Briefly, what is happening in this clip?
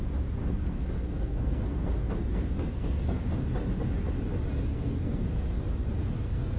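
Double-stack intermodal container cars rolling past, their wheels running steadily on the rails, with heavy wind buffeting the microphone throughout.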